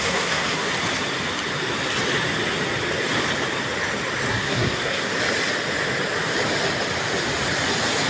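Sea surf washing and breaking over rocks, a steady rush of water with a slightly louder wave about four and a half seconds in.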